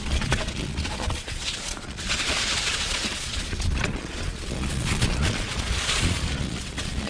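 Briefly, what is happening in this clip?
Wind buffeting the camera microphone as a 2020 Specialized Pitch mountain bike descends a dirt trail covered in dry leaves, the tyres rolling and crunching through the leaves and the bike rattling over bumps.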